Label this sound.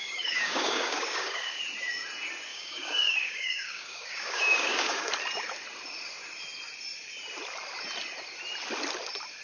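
water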